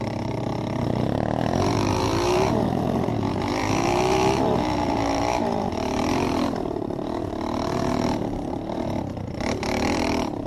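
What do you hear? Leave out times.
Pit bike engine being ridden on a bumpy trail, revving up and down over and over as the throttle is opened and closed, heard from on the bike itself.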